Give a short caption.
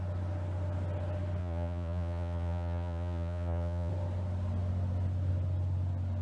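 A harbour ferry's engine running with a steady low drone.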